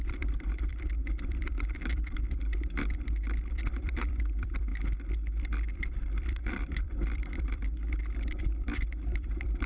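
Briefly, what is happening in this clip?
Mountain bike riding over hard-packed snow and ice, heard from a mounted camera: a steady low rumble of tyres and wind on the microphone, with frequent clicks and rattles from bumps in the trail.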